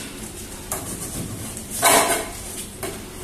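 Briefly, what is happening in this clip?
Knife slicing garlic cloves thinly on a plastic cutting board: a handful of sharp taps of the blade meeting the board at irregular intervals.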